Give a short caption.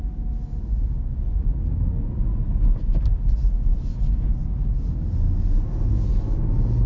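Inside the cabin of a 2016 Cadillac ATS-V coupe: its twin-turbo V6 pulls hard several times, its note rising with each pull and breaking off for a manual gear change, over a steady low drone of tyre and road noise.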